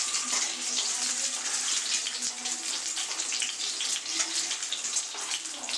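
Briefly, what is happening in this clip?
Whole boiled eggs frying in hot mustard oil in a steel kadai, sizzling steadily with a dense crackle of small pops, while a steel spatula turns them.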